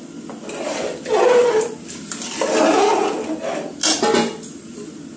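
Metal spatula stirring rice and water in a metal cooking pot, scraping and sloshing in two strokes, then knocking sharply against the pot about four seconds in.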